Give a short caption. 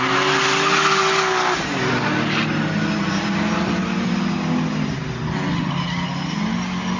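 Drift cars at full throttle sliding through a corner, their engines revving hard with the pitch swinging up and down again and again, over the steady hiss and squeal of spinning tyres.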